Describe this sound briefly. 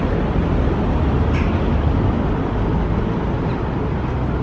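Street ambience: passing car traffic and a steady low rumble.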